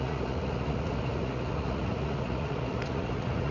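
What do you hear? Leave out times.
Mercedes-Benz Citaro city bus's diesel engine idling steadily, heard from inside the passenger cabin while the bus stands still.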